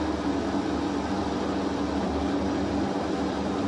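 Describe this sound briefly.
Blender motor running steadily, blending a fruit smoothie.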